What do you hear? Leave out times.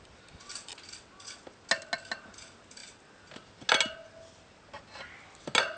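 Steel tyre levers clinking and scraping against a spoked motorcycle wheel rim as the knobby tyre's bead is levered over the rim edge: irregular sharp metallic clinks, some with a brief ring.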